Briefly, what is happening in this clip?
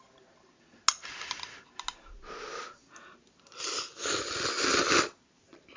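Instant ramen noodles slurped from a small metal bowl.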